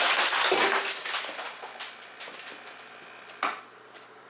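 Aftermath of an air cannon shotgun blast: steel BBs, ball chain and broken radio pieces clattering and bouncing on a concrete floor. A dense clatter at first thins out to scattered clicks and rattles, with one sharp knock a little after three and a half seconds in.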